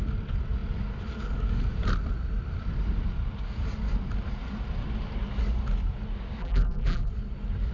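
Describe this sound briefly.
Wind buffeting the microphone of a camera on a moving bicycle.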